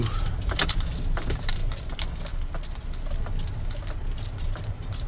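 A vehicle's engine and road rumble heard from inside the cab as it rolls slowly over gravel, with scattered irregular clicks and crunches over the steady low rumble.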